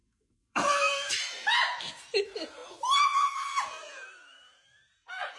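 After about a second of near silence, loud screams and shrieking laughter break out in several outbursts, including one long high-pitched shriek, then trail off. Another burst starts near the end.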